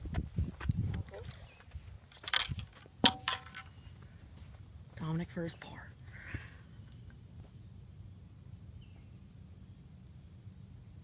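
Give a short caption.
Occasional sharp clicks and taps from putting on a golf green.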